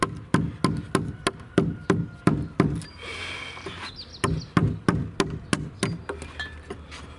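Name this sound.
mallet on chisel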